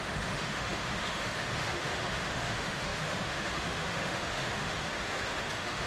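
Steady fan-like hiss of workshop background noise, with a few faint clicks as bolts are fitted by hand.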